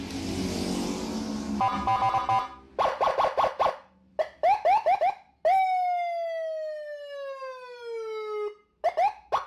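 Custom Senken police-escort siren, a 45-watt module through a 15-watt horn speaker, switched through its tones. It gives a hissing burst, then fast rising chirps and yelps. About five and a half seconds in comes one long tone gliding down for some three seconds, cut off abruptly, and quick chirps follow near the end.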